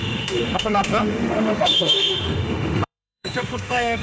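Several people talking over street traffic, with a vehicle horn sounding briefly twice, the second time around two seconds in. The sound drops out completely for a moment about three seconds in, then the talking resumes.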